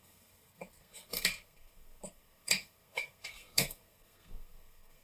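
Light clicks and taps of small fly-tying tools and fingers working at the vise, several scattered over a few seconds, the sharpest three about a second apart.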